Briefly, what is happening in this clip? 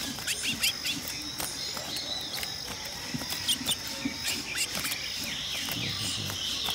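Small songbirds chirping with short, scattered high call notes.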